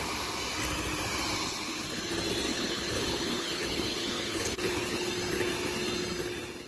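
Electric hand mixer running steadily, its beaters whipping eggs and sugar in a glass bowl. The motor cuts off abruptly near the end.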